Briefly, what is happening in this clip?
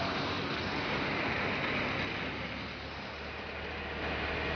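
Street traffic passing.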